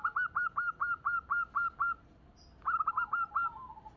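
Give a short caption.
Female zebra dove calling to a male: rapid staccato cooing in repeated bursts of quick notes.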